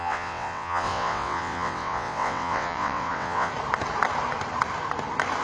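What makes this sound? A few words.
jump rope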